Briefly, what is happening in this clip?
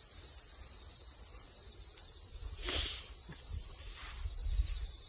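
Insects chirring in a steady high-pitched chorus.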